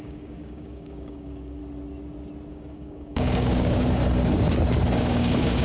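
Engine of the heavy machine running the Harley rake: a steady hum with a held whine at first, then about three seconds in it jumps suddenly to a much louder, closer rumble.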